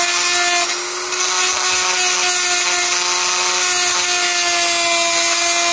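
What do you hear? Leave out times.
Handheld rotary tool running at a steady high whine while its bit grinds down a bicycle derailleur extender (goat link) so it will sit closer against the frame's rear end.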